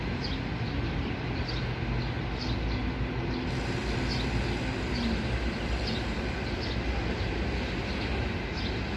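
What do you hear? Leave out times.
Steady loud rumbling background noise, like nearby traffic.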